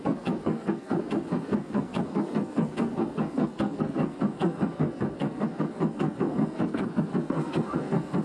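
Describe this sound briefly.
GWR 2800 class 2-8-0 steam locomotive No. 2857 working along the line, heard from its front running plate: a fast, even rhythm of exhaust beats with a hiss of steam.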